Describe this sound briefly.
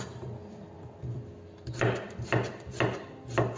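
Kitchen knife slicing Chinese squash thinly on a wooden cutting board, the blade knocking the board with each cut.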